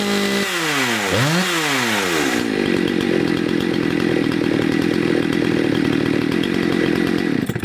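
Husqvarna 272 two-stroke chainsaw being revved, its pitch rising and falling in repeated throttle blips with the chain spinning. About two and a half seconds in it drops back to a steady idle with the chain at rest, and it cuts off suddenly at the very end as the engine is shut down.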